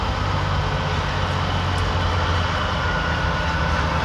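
Steady low hum of an idling truck engine heard from inside the truck cab.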